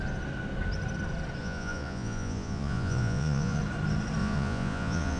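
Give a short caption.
Evening city street ambience: a low rumble of traffic under a steady high tone.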